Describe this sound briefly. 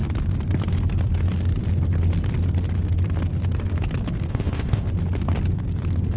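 Wood campfire burning: a steady low roar of the flames with frequent sharp crackles and pops.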